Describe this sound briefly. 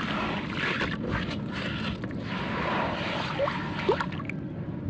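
Wet, crumbly concrete being squeezed and broken apart by hand into a tub of water. Gritty crunching and crumbling come in irregular bursts, mixed with splashing and trickling as water and grit fall back into the tub.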